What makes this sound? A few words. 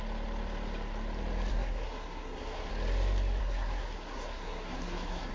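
car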